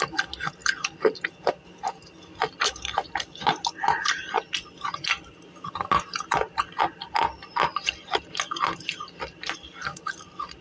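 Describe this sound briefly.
Slate pencil being bitten and chewed close to the microphone.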